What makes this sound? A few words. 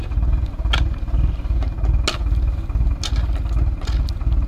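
shovel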